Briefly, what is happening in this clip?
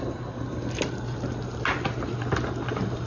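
Water boiling in a large stainless steel stockpot, with a handful of sharp splashes as pieces of raw oxtail are dropped in.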